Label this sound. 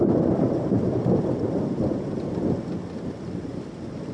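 thunderstorm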